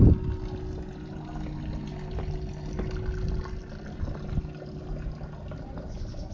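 A church bell's ringing dying away, its hum lingering for a few seconds, with a single low thump just under half a second in.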